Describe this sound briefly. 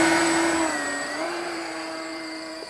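Condor Magic EVO 4 RC motor glider's motor and propeller spooling up to a steady whine on a hand launch.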